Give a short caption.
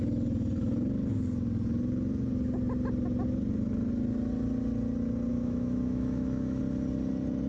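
Kawasaki KFX 700 V-Force quad's V-twin engine running steadily under way.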